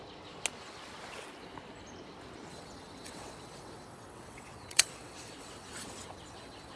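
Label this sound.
phone handling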